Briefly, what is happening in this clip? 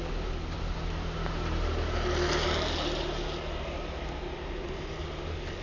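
A motor vehicle running close by over a steady low rumble.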